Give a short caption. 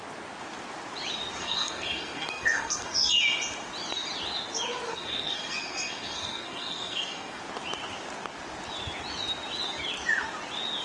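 Many birds chirping and calling, a busy run of short high chirps from several birds, over a steady background hiss.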